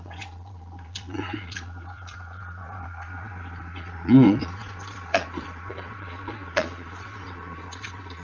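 Close-up chewing and biting of a cheeseburger: wet, squishy mouth sounds and small clicks. There is a short vocal sound about four seconds in, over a steady low hum.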